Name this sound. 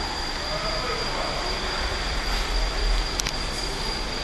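elevator door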